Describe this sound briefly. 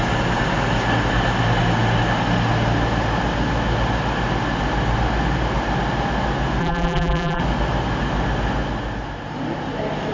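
Diesel engines of a Class 222 Meridian multiple unit running, a steady low hum.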